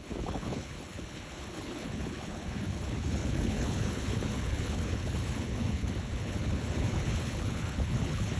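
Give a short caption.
Hurricane wind gusting hard against the microphone as a deep, rough rumble, with heavy rain hissing and surf beneath.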